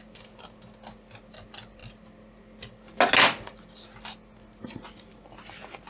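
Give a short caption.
Small clicks and light taps of hands handling an opened laptop on a bench.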